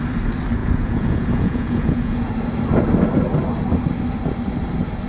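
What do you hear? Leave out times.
Dualtron Thunder electric scooter riding along asphalt: wind buffeting the microphone and tyre rumble, with a steady low hum.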